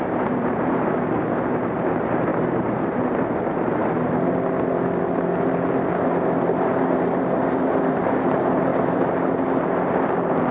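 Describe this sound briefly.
Sea-Doo GTX 155 personal watercraft running at speed: a steady engine drone over the rush of spray and water from its wake.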